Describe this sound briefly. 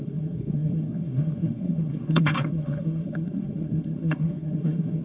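Steady low hum of a fan or electrical equipment, with several faint, scattered clicks and taps of small objects being handled.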